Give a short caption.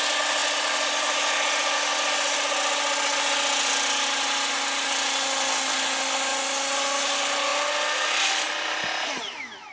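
A large Skilsaw circular saw cutting through a thick cedar timber.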